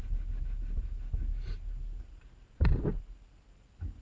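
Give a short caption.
Low rumbling handling noise.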